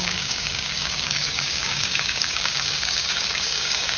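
Flour-battered shrimp deep-frying in hot oil: a steady sizzle with many small crackles and pops.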